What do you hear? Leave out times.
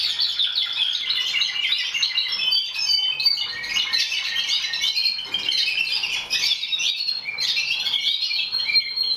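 Many Timbrado Español canaries singing at once, a dense continuous chorus of overlapping fast trills and rolls.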